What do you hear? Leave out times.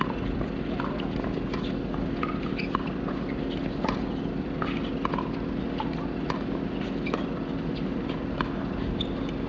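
Pickleball paddles striking the hard plastic ball.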